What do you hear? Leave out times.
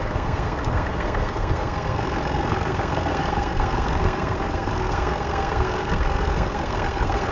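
Small vintage tractor engine running steadily under load as it pulls a mounted plough through the furrow.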